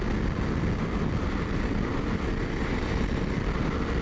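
Wind noise on a helmet-mounted microphone at highway speed, over the steady drone of a Yamaha R1's inline-four engine cruising at constant throttle.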